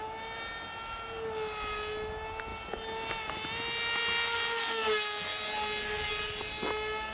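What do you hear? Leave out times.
Electric motor and propeller of a Hacker SkyCarver RC flying wing under power.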